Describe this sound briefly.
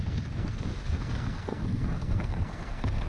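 Wind buffeting the microphone of a mountain bike's camera on a fast downhill ride, with a steady rumble and many small clicks and rattles from the bike going over rough ground of leaves and rock.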